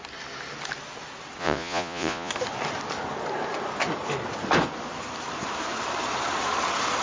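Mitsubishi Montero Sport engine idling steadily, growing louder as the open engine bay is approached, with a few handling knocks and clicks: a sharp one about one and a half seconds in and another about four and a half seconds in.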